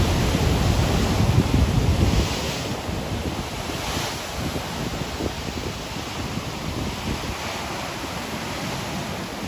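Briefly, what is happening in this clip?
Ocean surf: waves breaking and washing up a beach in a continuous wash with low rumbling surges.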